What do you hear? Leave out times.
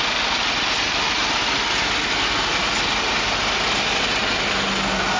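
A truck engine idling steadily, with a constant hiss over it.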